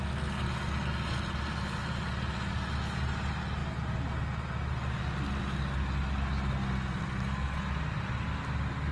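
Lifeboat launch tractor's engine running steadily at a low drone as it tows the inshore lifeboat on its trailer across wet sand and shallow water. A single sharp click near the end.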